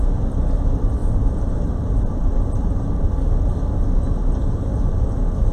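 Steady low rumble and hiss of room noise in a large auditorium, with no distinct events.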